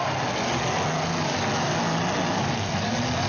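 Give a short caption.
Several compact cars' engines running and revving hard as they push against each other in a demolition derby, a continuous loud mix of engine noise.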